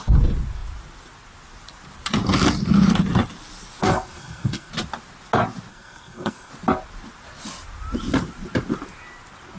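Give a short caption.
Irregular knocks, clicks and rustling of items being shifted around the back of a minivan, with a black plastic carry case for a portable gas stove being lifted and handled. The sounds are short and separate, with quiet gaps between them.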